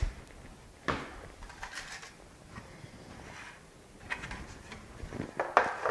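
Clay bricks and black plastic growing trays handled on a tabletop: bricks lifted off and set down and a plastic tray lid lifted away, giving several scattered knocks and clunks.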